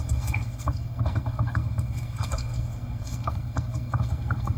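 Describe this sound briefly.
Stir stick ticking and scraping against the walls of a cut-off plastic water bottle while mixing epoxy resin, a run of small irregular clicks.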